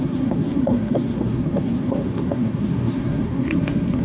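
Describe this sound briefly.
Dry-erase marker writing on a whiteboard: a series of faint short squeaks and taps as the letters go down, over a steady low room hum.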